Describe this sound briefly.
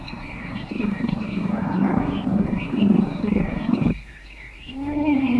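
Birds chirping over and over.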